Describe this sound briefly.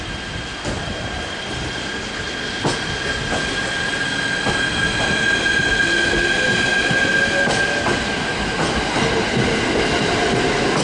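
JR East E129 series electric train pulling away from a station: the motors whine, rising in pitch as it gathers speed, and the wheels click over rail joints.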